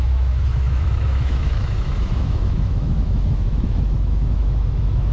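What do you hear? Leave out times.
A car driving along a road: a steady low rumble of engine, tyre and wind noise.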